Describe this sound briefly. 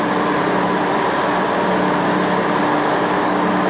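Agitator of a concentrating kettle turning its stirring arm inside the vessel, its drive running with a steady mechanical hum.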